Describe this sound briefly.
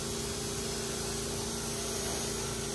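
Pressure washer running steadily, its water jet hissing and spattering against a tire and alloy wheel as the cleaning chemical is rinsed off, over the steady hum of the washer's pump motor.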